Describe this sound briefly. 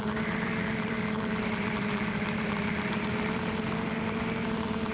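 The electric motors and propellers of an FPV aircraft running in flight, heard from the onboard camera as a steady hum with a layer of wind rush.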